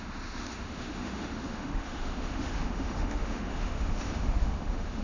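Waterside ambience: choppy water lapping against a stone embankment, over a low, uneven wind rumble on the microphone that gets louder in the second half.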